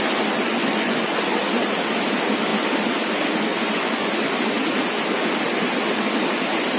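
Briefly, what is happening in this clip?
Shallow stream water running over rocks, a steady even rush, with a faint click or two.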